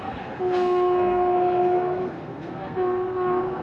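An approaching passenger train's locomotive horn sounding twice: a long steady blast of about a second and a half, then a shorter blast about a second later, both on the same single note.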